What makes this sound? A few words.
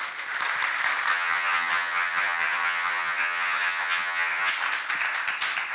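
applause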